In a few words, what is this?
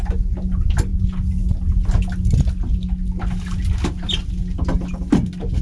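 boat ambience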